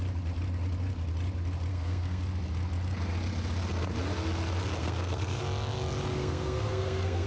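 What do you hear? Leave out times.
Dragster engine idling loudly as heard from the cockpit, a steady low drone.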